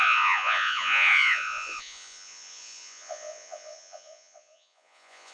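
Monkeys chattering, a rapid tumble of high squealing calls that glide up and down, stopping abruptly about one and a half seconds in. After that, quieter jungle ambience: a steady high hiss with a short run of low repeated calls.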